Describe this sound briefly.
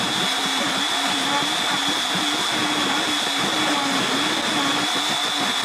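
Router spindle on a homemade wooden-frame CNC machine running with a steady high whine as its bit carves into a wooden board, a lower tone rising and falling as the bit moves through the wood.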